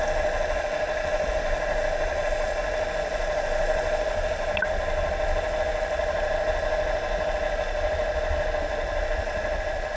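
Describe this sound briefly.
Heard underwater: a steady mechanical hum, typical of a boat's engine idling, over a low irregular rumble of water moving past the housing.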